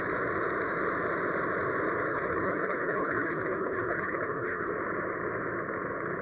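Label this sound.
hiss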